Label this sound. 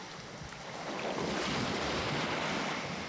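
ocean waves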